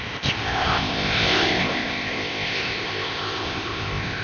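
A motor vehicle's engine going by, swelling to its loudest about one and a half seconds in and then easing to a steady hum. A faint click of small metal parts is heard near the start.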